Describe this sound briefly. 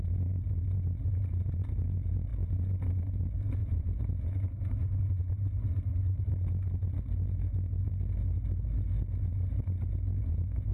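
Loud, steady low rumble of road vibration and wind picked up by a bicycle's seat-post-mounted GoPro Hero 2 as the bike rolls over brick-paved and asphalt streets.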